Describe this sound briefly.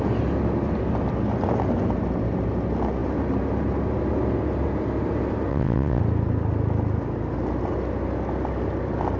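Motorcycle being ridden, its engine running under wind rush on the microphone.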